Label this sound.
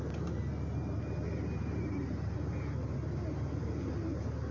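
machine hum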